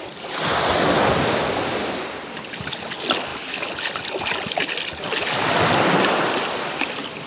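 Sea waves breaking on a pebble beach, two surges swelling and fading about half a second in and around five and a half seconds in, with a crackle of small clicks between them.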